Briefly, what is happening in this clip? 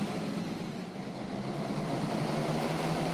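Several quarter midget race cars running laps, their small engines buzzing together in a dense, overlapping drone that rises and falls in pitch as the cars accelerate and pass.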